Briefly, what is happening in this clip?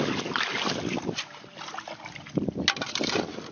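Water sloshing and splashing in and around a plastic fish tank as it is carried and set down in shallow water.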